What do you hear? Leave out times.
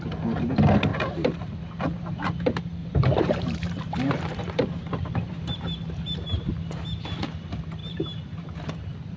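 Knocks, taps and rustles in a wooden boat as a small fish is hauled in on a handline and lifted aboard.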